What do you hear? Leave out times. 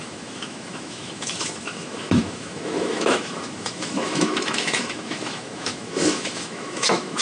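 Chewing and lip smacking while eating a piece of bread, heard as a scatter of short, wet mouth clicks.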